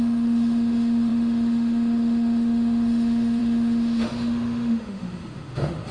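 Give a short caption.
Rear-loading garbage truck's diesel engine idling.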